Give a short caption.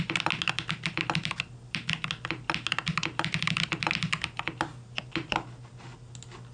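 Fast typing on a Cyberboard R3 mechanical keyboard with Krytox-lubed Holy Panda tactile switches and PBT keycaps: rapid, dense keystrokes.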